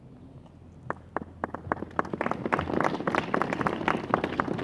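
Applause: scattered hand claps start about a second in and quickly thicken and grow louder into steady clapping from a group of people.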